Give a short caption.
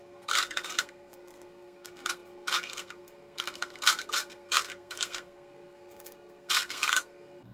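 Scrap brass fittings clinking as they are dropped piece by piece into a crucible: many irregular sharp metallic clinks and knocks over a steady hum.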